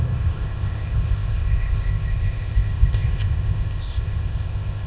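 Steady low rumble of background noise, with a few faint steady whining tones above it; no distinct knocks are heard.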